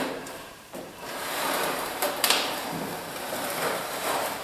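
A plastering tool scraping along fresh gypsum plaster, drawn over the corner in a few separate strokes to pull it straight and smooth.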